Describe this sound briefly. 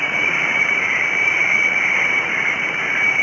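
Shortwave radiofax (weather fax) signal from HSW64 Bangkok on 7395 kHz, heard through a receiver in sideband mode: one steady, slightly wavering high tone over a thick hiss of radio noise, with a few faint crackles of static.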